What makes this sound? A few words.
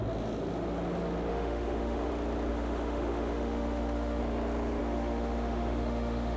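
dump truck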